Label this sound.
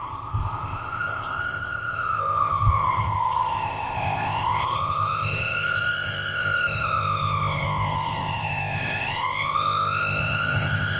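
siren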